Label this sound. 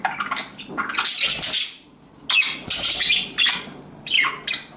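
budgerigar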